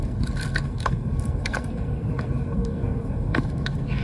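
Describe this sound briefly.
Hardened, compacted potting soil being picked and crumbled by hand off a rootless succulent cutting, giving scattered small dry clicks and crackles.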